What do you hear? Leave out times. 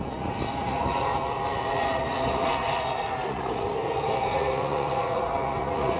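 Racing hydroplanes' engines running hard at high revs, a steady whine whose pitch drifts slowly up and down as the boats race past.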